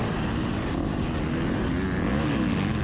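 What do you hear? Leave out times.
Dirt bike engine heard close up from the rider's own motocross bike, revving up and falling back again and again as the rider accelerates and backs off around the track.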